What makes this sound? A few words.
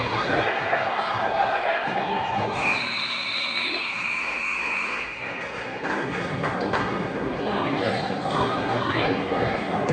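scoreboard buzzer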